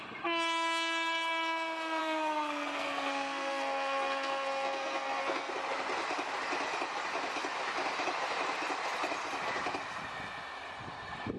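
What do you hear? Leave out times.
Horn of a WAP-4 electric locomotive hauling an express train past at speed.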